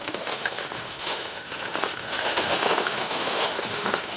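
Oiled steel blade of a 100-foot tape measure rustling and scraping as it is pulled through a rag, with light metallic clinks as the loose blade shifts and slaps over a hard plastic surface.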